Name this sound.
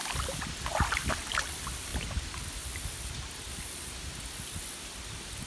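water splashing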